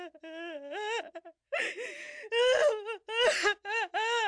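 A high voice crying and wailing in repeated drawn-out, rising-and-falling cries, broken by sobbing gasps for breath.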